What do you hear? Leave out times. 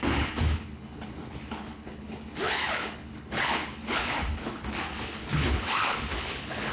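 A portable grill table in its fabric carrying bag being slid out of a cardboard box and handled: scraping and rustling of cardboard and fabric, with a few dull thumps as the bag is set down on a wooden floor.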